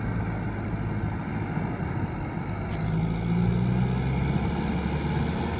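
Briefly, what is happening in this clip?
Kubota M6040SU tractor's diesel engine working under load through a flooded paddy, its note rising and falling, growing steadily louder as the tractor comes closer.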